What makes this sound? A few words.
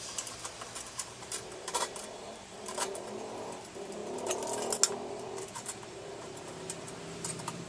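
spanner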